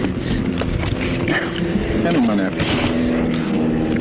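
Voices with words too unclear to make out, over a steady hum.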